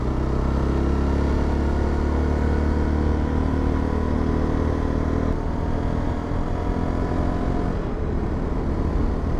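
Motorcycle engine running under way, mixed with wind and road rumble. The engine note sinks slowly over the first half as the bike slows, then turns to a rougher, steadier rumble.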